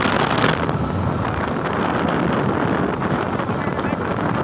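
Wind buffeting the phone's microphone on a moving motorcycle: a steady rush of wind and road noise, loudest in the first second.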